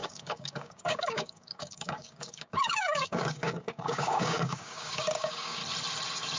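Shucked oysters being rinsed by hand in a stainless-steel colander in a sink: irregular splashes and knocks of metal on metal. From about four seconds in, the kitchen tap runs steadily onto them.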